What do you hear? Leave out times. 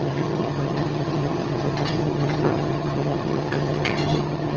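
Coffee roaster's cooling tray running, its stirring arms turning over a perforated steel tray with a steady motor and fan hum. Roasted beans rattle and scrape across the tray as they are swept out.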